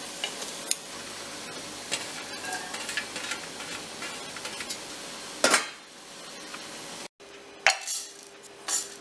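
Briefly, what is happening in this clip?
Kitchen sounds over a few quick cuts: a steady low simmer of a pot of water, a loud knock of something dropping into a steel pot, and scattered clicks of utensils.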